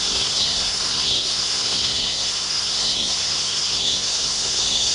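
Steady, unbroken high-pitched drone of a summer insect chorus in swamp woodland.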